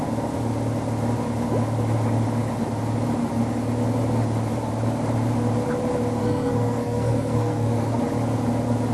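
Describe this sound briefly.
Fishing boat's motor running steadily at trolling speed, an even drone.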